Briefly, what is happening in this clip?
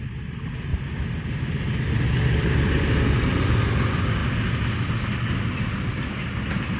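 Passenger train passing close by on the main line.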